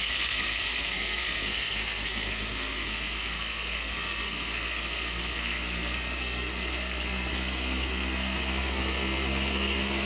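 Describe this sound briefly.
Motorcycle engine riding in traffic.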